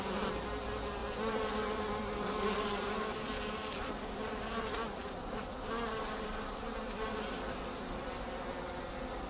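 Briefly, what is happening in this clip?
Honeybees buzzing in flight at a hive entrance, a faint hum that wavers in pitch as single bees pass close to the microphone.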